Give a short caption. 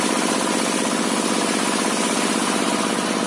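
Large homemade sawmill circular saw running steadily while ripping lengthwise through a log, a loud continuous machine drone with high cutting noise that does not let up.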